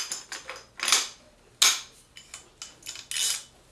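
Sharp metal clicks and clanks as a scoped rifle is handled and set onto a tripod's Arca-Swiss mount, with a brief scrape about three seconds in.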